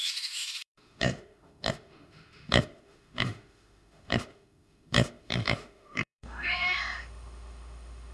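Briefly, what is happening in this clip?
Three cut-together stretches: first a dense chorus of high chirping calls.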